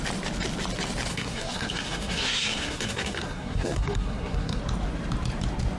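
Seasoning shaker shaken over raw fish fillets, a rapid run of small ticks with a brief hiss about two and a half seconds in, then hands patting and pressing the fillets on a wooden cutting board with soft low thumps.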